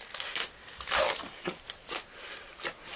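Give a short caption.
Hands kneading bread dough in an aluminium pot.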